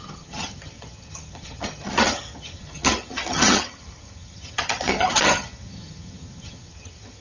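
Electric deep fryer being handled: a handful of short knocks and clatters from its plastic lid and stainless body, the loudest about five seconds in as it is set down on a glass tabletop. A low steady hum sits underneath.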